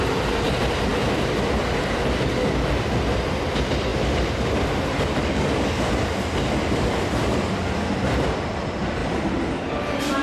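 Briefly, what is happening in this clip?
Electric commuter train running in along the platform.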